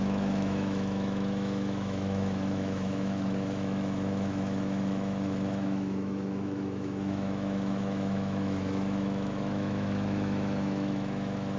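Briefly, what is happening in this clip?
Gas-powered walk-behind lawn mower, just pull-started, running steadily at full throttle while it is pushed through grass.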